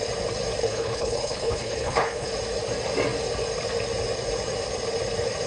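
Water boiling: a steady rushing hiss over a constant low hum.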